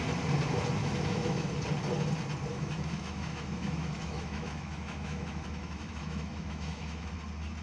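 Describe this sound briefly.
Diesel engine of a ballast-laden tipper truck running on rail wheels.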